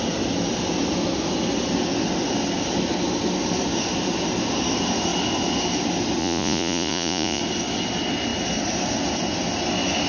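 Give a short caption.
Steady jet whine over a low rumble from a parked Cebu Pacific Airbus jet airliner on the apron, with thin high whistling tones on top.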